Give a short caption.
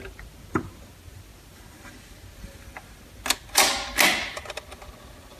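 Mechanical clicks and knocks as an ELAC Miracord 50 H II turntable is handled and its controls and tonearm are worked. Light handling rustle and taps come first.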